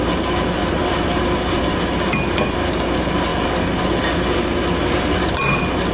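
Steady mechanical hum with a faint hiss, with a few light clinks: two close together about two and a half seconds in, one more near six seconds.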